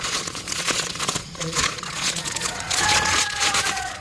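Thin plastic bag crinkling and rustling in irregular handfuls as a moist bait dough is kneaded inside it by hand.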